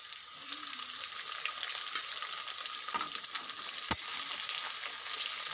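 Oil sizzling steadily in a metal kadai of frying onions, green chillies and curry leaves as pre-fried okra pieces are tipped in. There is a single sharp knock about two-thirds of the way through, with a few fainter clicks before it.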